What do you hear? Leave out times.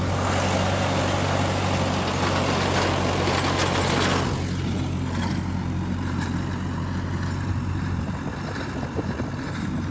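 Tractor engine running steadily, a low even hum, while the soil is worked.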